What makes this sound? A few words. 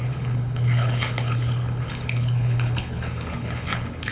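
chewing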